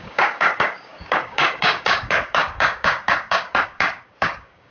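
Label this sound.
mallet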